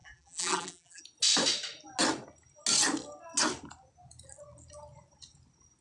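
Metal spoon stirring chunks of breadfruit through simmering coconut milk in a pan: a run of short stirring strokes about one every 0.7 s, dying down after about four seconds.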